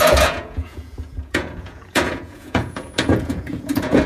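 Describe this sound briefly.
Sheet-steel cover of an electrical breaker panel being lifted and fitted against the panel box.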